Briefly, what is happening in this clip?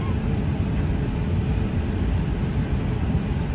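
Steady low rumble inside the cabin of an Emirates jet airliner taxiing on the ground, its engines running at low thrust.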